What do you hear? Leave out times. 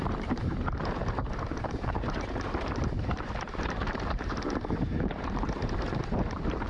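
Wind buffeting an action camera's microphone during a fast mountain-bike descent, over the steady noise of the tyres on the trail. Frequent knocks and rattles come from the bike over rough ground.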